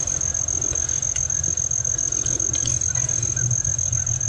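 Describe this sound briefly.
Crickets trilling steadily at one high pitch.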